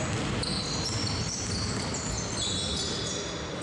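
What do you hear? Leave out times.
Basketball game on an indoor court: a ball being dribbled and many short, high squeaks of sneakers on the hall floor, coming in quick succession.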